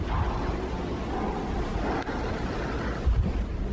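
Steady rushing noise with a deep rumble on a handheld phone's microphone, like wind or handling noise in a large empty concrete space, with a faint tap about two seconds in.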